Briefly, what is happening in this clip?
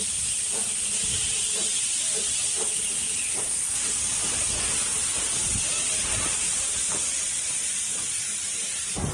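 Narrow-gauge steam locomotive passing at walking pace, hissing steam steadily, with faint regular knocks from the engine and its train.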